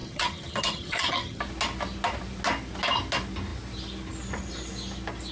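Plastic spray arm of a Bosch dishwasher being twisted counterclockwise back onto its mount to lock it on: a string of light clicks and knocks, stopping about three seconds in.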